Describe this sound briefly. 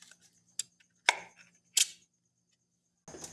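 A ring-pull tin being opened and worked with a knife.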